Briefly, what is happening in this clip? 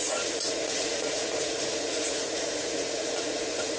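Sliced meat sizzling in oil as it stir-fries in a wok, with a spatula scraping and clicking against the pan now and then.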